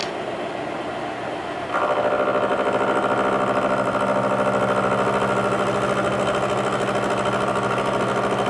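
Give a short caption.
Milling machine running under power feed, taking a half-millimetre cut to mill a hex flat on a round bar.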